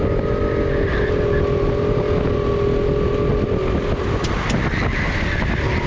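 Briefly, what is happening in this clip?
Sodi RT10 racing kart engine heard onboard at high revs, its pitch climbing slowly along the straights and falling back sharply a few times as the kart slows for corners, with wind noise over the microphone.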